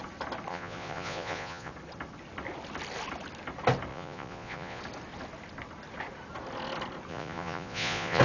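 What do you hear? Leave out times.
Steady wind and sea noise on a sailboat's deck, broken by a few short sharp knocks.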